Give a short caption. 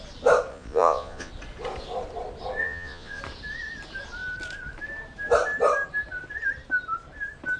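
A dog barks.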